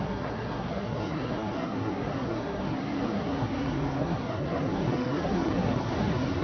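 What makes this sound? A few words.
vehicle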